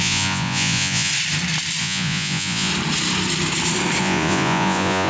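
A motor engine running steadily, a low hum under an even hiss.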